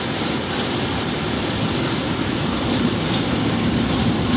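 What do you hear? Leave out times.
A long rake of empty Network Rail engineering wagons rolling past on the rails. It is a steady, continuous noise of wagon wheels on the track, rising and falling a little in level as the wagons go by.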